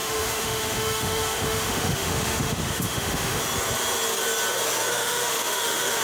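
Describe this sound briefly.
KitchenAid Heavy Duty stand mixer running on high, its wire whip beating royal icing of egg whites and confectionery sugar to make it light and fluffy: a steady motor whir.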